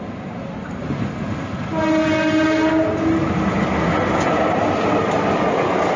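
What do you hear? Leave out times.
Diesel-hauled passenger train passing straight through a station without stopping.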